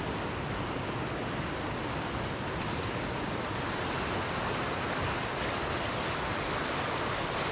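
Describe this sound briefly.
River rapids rushing steadily, a loud even noise of white water.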